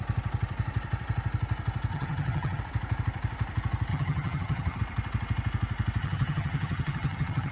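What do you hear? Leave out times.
TVS Apache RTR 200's single-cylinder engine idling steadily in neutral, without revving.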